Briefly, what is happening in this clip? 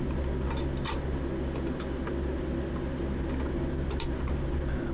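Steady low machine hum throughout, with a handful of short, sharp clicks and taps as the parts of a toy van, its body and a chrome trim piece, are handled and fitted together.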